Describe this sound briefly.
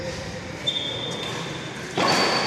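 Sports shoes squeaking on an indoor badminton court floor: several short, high-pitched squeaks.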